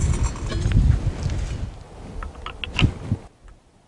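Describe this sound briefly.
Steel tool heads clicking and knocking against the handle and fittings of a multipurpose shovel-and-pick tool as they are fitted and locked on.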